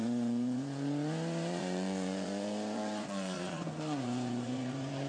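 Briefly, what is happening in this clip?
VW Golf GTI 16V rally car's four-cylinder engine running hard at high revs.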